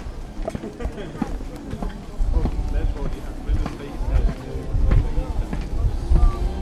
Åen, Århus
Close to Åen and a clothing store.
Aarhus, Denmark